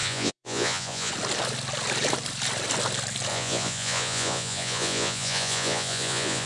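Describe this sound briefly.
Cattle and the person leading them wading through shallow floodwater, hooves and feet splashing and sloshing in a run of irregular steps.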